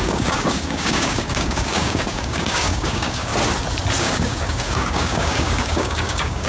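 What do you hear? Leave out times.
Footsteps crunching through snow, irregular steps throughout, over a low steady hum.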